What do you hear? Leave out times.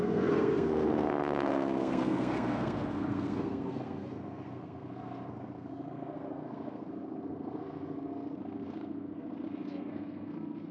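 Propeller airplane engine droning steadily.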